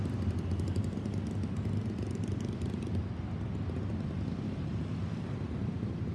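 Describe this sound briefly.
Boeing 737-800 jet airliner passing high overhead.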